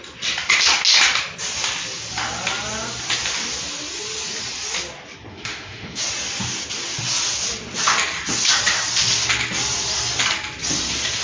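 Aerosol spray paint can hissing in repeated bursts as a graffiti tag is sprayed onto a wall, with short pauses between strokes. The loudest burst comes about half a second in.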